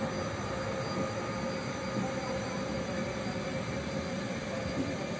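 Electric-hauled passenger train rolling slowly along the platform: a steady rumble of coach wheels on the rails, with a steady high tone running through it.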